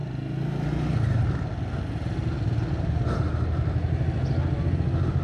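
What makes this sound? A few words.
vehicle engine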